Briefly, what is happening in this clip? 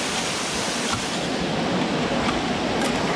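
Steady rush of flowing river water, an even noise with no rhythm.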